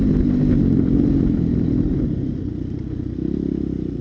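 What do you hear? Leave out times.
KTM dirt bike engine heard up close, revving up and down over and over as the throttle is opened and closed through the gears, with a few brief drops where it comes off the throttle.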